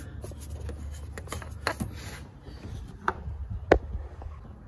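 A brush scrubbing foam-covered plastic and metal in an engine bay, with scattered clicks and knocks. The scrubbing stops a little over two seconds in, leaving a few sharp clicks.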